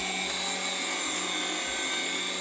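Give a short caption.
Electric stand mixer's meat-grinder attachment running at a steady pitch, its motor humming as it minces raw chicken.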